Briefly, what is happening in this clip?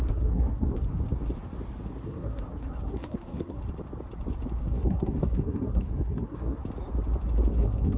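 Cabin noise of a car driving on a highway: a steady low rumble of engine and tyre noise on the road.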